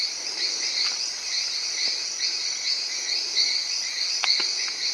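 Forest insects chirping steadily in a high, pulsing chorus, with a rising sweep repeated about twice a second. A few sharp clicks come about four and a half seconds in.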